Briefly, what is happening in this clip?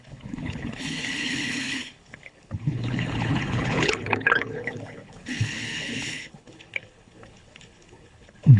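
A scuba diver breathing through a regulator underwater in a slow, regular cycle. Short hissing inhalations through the demand valve alternate with longer bubbling rushes of exhaled air, about five breaths in all.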